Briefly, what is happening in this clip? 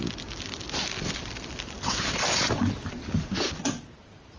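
Footsteps crunching through snow.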